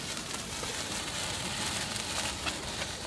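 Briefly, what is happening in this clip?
Sparkler bomb burning: a faint steady fizz with scattered sharp crackles and pops.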